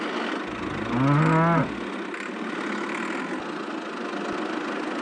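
A single cow moo, under a second long and slightly rising in pitch, about a second in, over a steady engine-like running sound.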